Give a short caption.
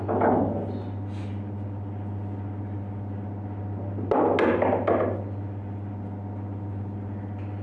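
Pool shot.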